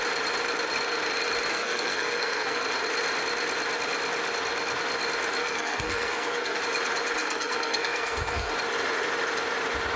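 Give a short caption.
Metal lathe running steadily while the tool takes a light facing cut across a cast iron wheel: an even whir with a steady hum.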